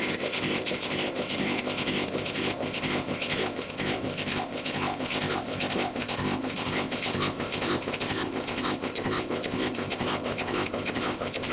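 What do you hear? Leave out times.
An old Ruston Hornsby stationary diesel engine running under load, with a steady, rapid mechanical knocking and clatter.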